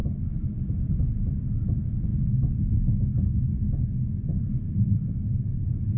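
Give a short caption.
Steady low rumble of a VR commuter electric train running, heard from inside the carriage.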